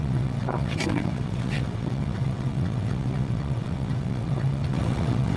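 A few light clicks and taps from handling pieces of wood and tools on a bench, about a second in, over a steady low hum.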